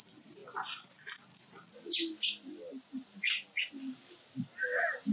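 A steady high-pitched buzz that stops suddenly about one and a half seconds in, followed by a scatter of short, sharp high chirps and small soft sounds.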